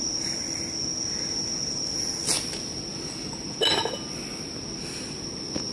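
A quiet room with a steady high-pitched whine, a soft tap about two and a half seconds in, and one sharp ringing clink of tableware about three and a half seconds in.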